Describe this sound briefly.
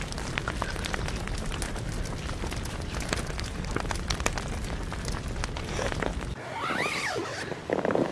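Campfire crackling with scattered sharp pops over a low rumble.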